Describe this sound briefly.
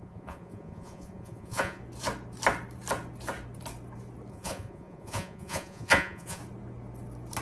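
Chef's knife chopping garlic cloves on a wooden cutting board.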